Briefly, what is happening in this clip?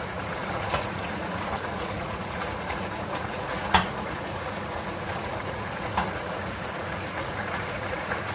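A cooking utensil stirring pork adobo in a pan, with irregular sharp clinks and scrapes against the metal, over a steady sizzle and a low hum.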